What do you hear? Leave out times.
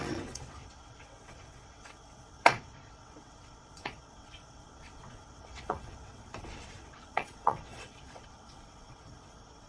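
Spoons knocking and scraping against an aluminium cooking pot while the stew is seasoned and stirred.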